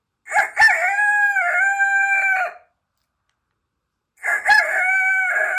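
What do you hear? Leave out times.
A person imitating a rooster crowing by voice.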